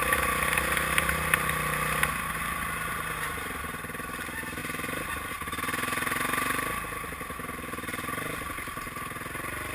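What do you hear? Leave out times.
Honda dirt bike engine running on a trail ride, its note rising and falling over and over with the throttle.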